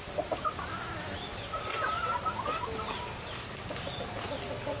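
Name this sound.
chicken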